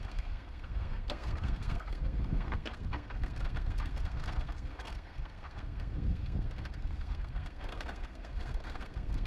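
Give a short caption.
Wind buffeting a helmet-mounted GoPro microphone and knobby mountain-bike tyres rolling over loose dirt on a fast singletrack descent, with scattered sharp clicks and knocks as the bike rattles over bumps.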